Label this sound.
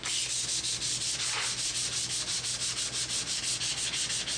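rubbing paper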